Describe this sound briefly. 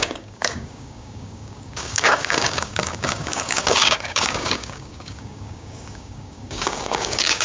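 Takeout packaging being unpacked: a paper bag rustling, foil lids crinkling as they are peeled off aluminium trays, and kraft paper noodle boxes being unfolded. It comes in bursts with short quieter pauses.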